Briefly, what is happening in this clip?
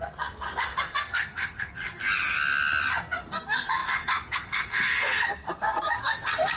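Human laughter: rapid, repeated high-pitched bursts of laughing.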